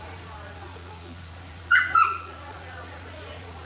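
A dog gives two short, high yips about a third of a second apart, over faint background chatter.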